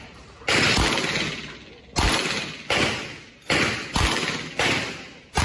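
Smith & Wesson 929 Jerry Miculek 9mm revolver being fired rapidly, about eight shots at uneven spacing of a half to one second. Each report trails off in an echo.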